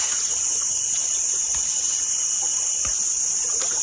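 Steady high-pitched drone of a jungle insect chorus, with one short click just after the start.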